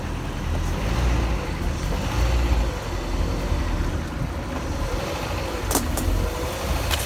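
Modified Dodge Neon's four-cylinder engine and tyres rumbling low and steady as the car drives slowly along a dirt trail, with three sharp knocks.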